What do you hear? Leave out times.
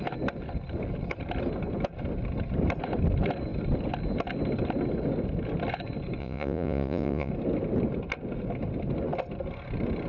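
Trail-a-bike rolling along, with steady wind rumble on the handlebar-mounted camera's microphone and frequent small clicks and rattles from the bike.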